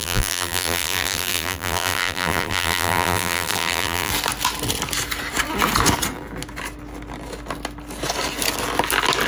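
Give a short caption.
A cardboard-backed plastic blister pack of Pokémon cards being torn open by hand, the clear plastic crinkling and the card backing tearing in repeated irregular bursts as the blister is peeled away.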